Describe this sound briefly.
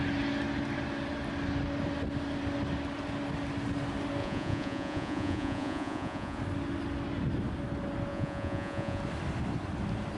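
LIRR DM30AC diesel locomotive running, a steady engine drone with several fixed tones over the rumble of the moving train.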